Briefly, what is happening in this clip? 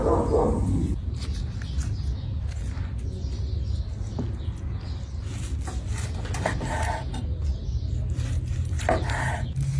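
Knife cutting grilled strip steak on a wooden cutting board: soft scraping and clicking with a few sharp knocks against the board, over a low steady hum.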